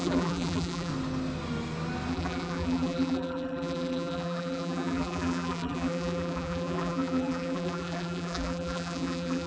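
Volvo 235EL excavator's diesel engine running steadily under working load, heard from the cab, its pitch stepping up and down a little as the machine swings and moves.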